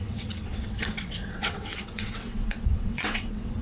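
Small plastic sauce sachet being torn open by hand: faint crinkling and ticks, with one sharper click about three seconds in.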